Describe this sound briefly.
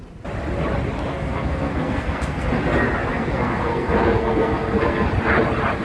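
Outdoor street ambience.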